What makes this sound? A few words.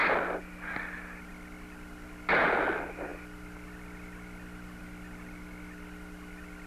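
radio link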